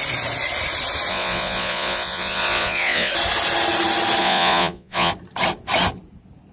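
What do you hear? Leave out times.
Electric sliding miter saw cutting through a 4x4 post.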